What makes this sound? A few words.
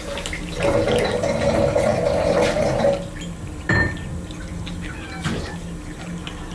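kittens eating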